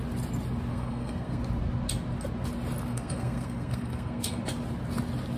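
A fabric backpack being handled and turned over: soft rustling of the material, with two sharp clicks from the bag's hardware, about two and four and a half seconds in, over a steady low hum.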